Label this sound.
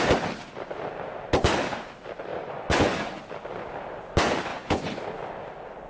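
fireworks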